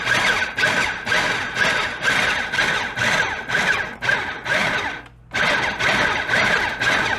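Food processor pulsed in short, quick bursts, about two a second, its motor whining, with a brief pause about five seconds in. It is cutting butter and cheese into a rice-flour mixture for biscuit dough.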